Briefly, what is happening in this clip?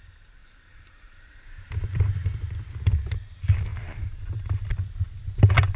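A GoPro camera being picked up and moved about by hand.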